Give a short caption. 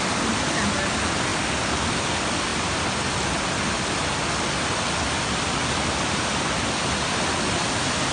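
Whitewater rapids and a low waterfall rushing over rock ledges: a steady, even rush of water with no change in level.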